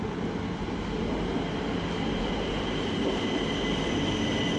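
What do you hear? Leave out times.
Madrid Metro Series 6000 electric train running into the station and drawing up at the platform, a steady high electric whine over its rumble.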